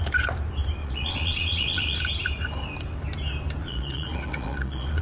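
A few faint metal clicks as small screws are set into a VTC cam gear, over a low steady hum, with birds chirping in the background in short runs of chirps.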